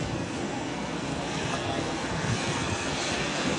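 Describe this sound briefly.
Boeing 737-800's CFM56-7B turbofan engines running at taxi power as the airliner rolls along the taxiway, a steady distant rumble with a hiss above it.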